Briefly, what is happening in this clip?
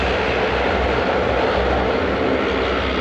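Airliner engines running at close range: a steady rumble with a high turbine whine.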